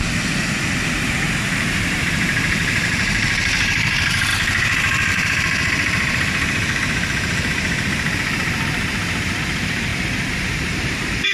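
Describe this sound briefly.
Steady rush of water pouring over a low concrete weir.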